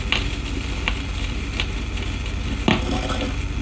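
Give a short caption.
Vinyl LP surface noise as the stylus runs through the lead-in groove.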